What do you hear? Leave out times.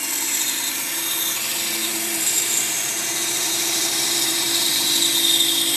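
Bandsaw running steadily and ripping a thin strip off a block of wood, the cutting noise laid over a constant motor hum.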